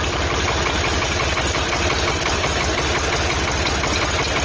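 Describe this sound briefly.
1966 Ford 4000's three-cylinder diesel engine, mounted on a stand with no tractor around it, running steadily at idle.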